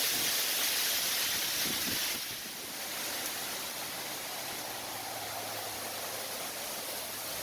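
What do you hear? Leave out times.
Storm wind and rain in the trees making a steady hiss.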